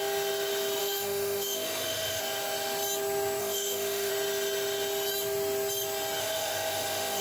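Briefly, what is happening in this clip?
CNC router spindle spinning up.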